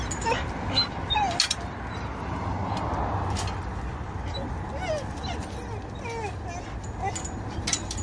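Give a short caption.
Dogs whining and whimpering in short cries that rise and fall in pitch, excited greeting sounds at seeing a familiar person again after a long absence. A few sharp clicks come in between the cries.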